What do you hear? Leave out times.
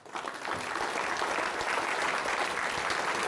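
Lecture-hall audience applauding.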